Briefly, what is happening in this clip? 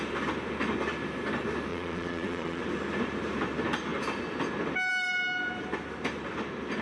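Passenger coaches of an Indian Railways express rolling past on the adjacent track: a continuous wheel rumble with steady clicking over the rail joints.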